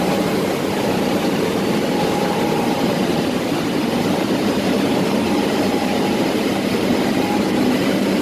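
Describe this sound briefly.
Industrial shallot and garlic frying machine running: a steady mechanical drone from its motor-driven stirring arm turning through the frying batch.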